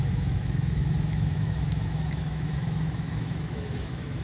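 Steady low rumble of an idling engine, with a few faint sharp clicks over it.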